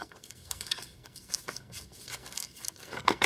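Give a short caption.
A rotary dial telephone being handled and reassembled: its plastic shell and metal base plate clicking, scraping and rattling in irregular clusters.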